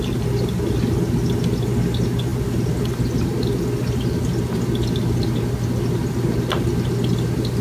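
Dishwasher running in its wash cycle: a steady low hum with faint water trickling and dripping inside. A sharp click comes at the start and another near the end, from its control-panel buttons being pressed.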